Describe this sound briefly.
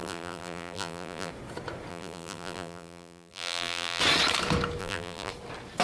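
Light metal clinks and clicks of a valve spring compressor being fitted onto a V8 cylinder head and tightened down with a ratchet wrench.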